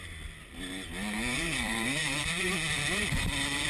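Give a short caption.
KTM 85 SX two-stroke single-cylinder engine under riding load, heard from the rider's chest, its pitch rising and falling again and again with throttle and gear changes.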